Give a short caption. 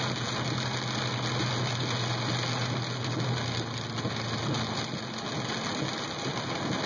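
Heavy rain pattering steadily on a car, heard from inside the cabin, over a low hum from the moving car.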